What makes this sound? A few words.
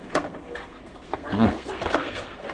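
tableware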